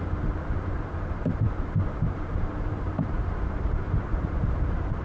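A few short computer-mouse clicks, a sharp one about one and a half seconds in followed by softer taps and another sharp click near the middle, over a steady low hum of room and microphone noise.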